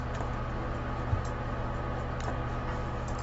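A few faint, scattered clicks of a computer mouse over a steady low hum.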